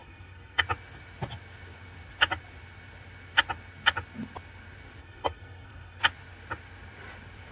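Computer mouse buttons clicking: a series of sharp clicks, several in quick pairs like double-clicks, as folders are opened.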